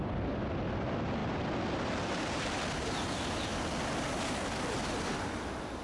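E956 ALFA-X test Shinkansen passing at about 330 km/h. A loud rushing noise builds about two seconds in, holds strongest for a few seconds while the train goes by, then falls away near the end.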